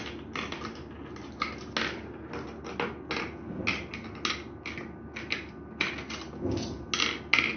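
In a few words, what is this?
marbles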